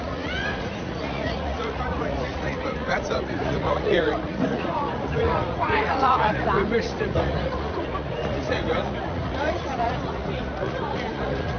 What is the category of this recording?
Soundscapes > Urban